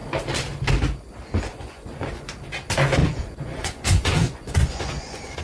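A series of irregular light clicks and knocks, about seven or eight, from handling fabric pieces and tools at a sewing table.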